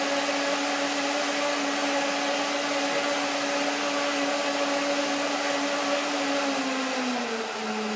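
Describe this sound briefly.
Countertop blender running steadily, blending young coconut meat and coconut water with bananas and turmeric into a thick milk: a loud, even motor whir with a steady hum.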